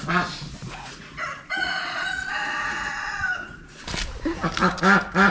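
A rooster crowing in the background: one long held call lasting about two seconds, starting about one and a half seconds in. It is followed near the end by a louder quick run of short low calls.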